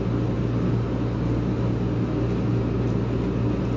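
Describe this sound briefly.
Steady low hum of a running room appliance such as a fan or air-conditioning unit. A few light clicks and taps of eating by hand from plates break it.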